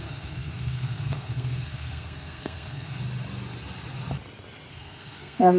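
Gas stove burner hissing steadily under an empty kadhai as it heats, with a low hum coming and going underneath; the sound shifts slightly a little past four seconds in.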